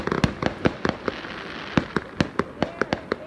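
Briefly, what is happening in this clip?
Fireworks going off: a rapid, irregular string of sharp cracks and pops over a steady hiss.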